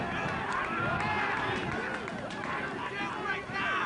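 Several people's voices overlapping: ultimate frisbee players shouting and calling out to each other, with no clear words.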